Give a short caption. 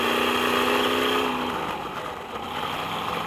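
Boss Hoss motorcycle's 8.2-litre V8 engine under way, heard from the rider's seat.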